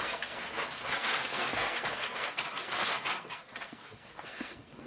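Brown wrapping paper being pulled and crumpled off a large cardboard parcel: a dense, crackling rustle that dies down over the last second or so.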